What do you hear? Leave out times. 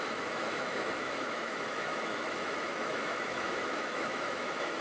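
Jet aircraft in flight: a steady, even rush of engine and airflow noise with a few faint steady whining tones.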